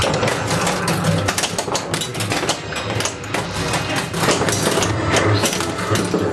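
Bally The Shadow pinball machine in play: a dense, irregular clatter of sharp clicks and knocks from the steel ball and the playfield mechanisms firing.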